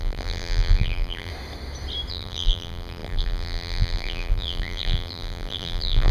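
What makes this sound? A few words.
bird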